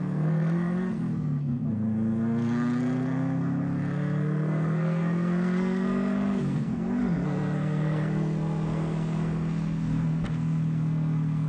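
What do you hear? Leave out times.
Subaru WRX wagon's turbocharged 2.5-litre flat-four with an aftermarket exhaust, heard from inside the cabin, pulling through the gears.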